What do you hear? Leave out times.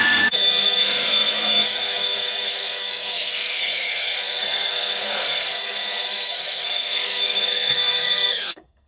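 Ferrex bench drill press spinning up and a 5.5 mm bit cutting through a thin steel tube, a loud, steady high-pitched screech with ringing tones.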